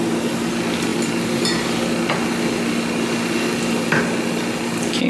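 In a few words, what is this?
cutlery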